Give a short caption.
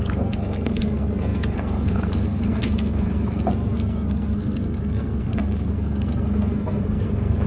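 A small fishing boat's motor running with a steady hum.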